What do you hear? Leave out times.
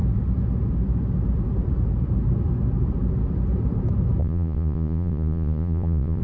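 Car cruising on an expressway, heard from inside the cabin: a steady low rumble of road and engine noise.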